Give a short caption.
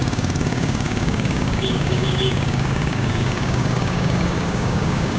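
Steady rush of wind on the microphone of a camera riding on a moving bicycle, mixed with motor traffic running past on the road.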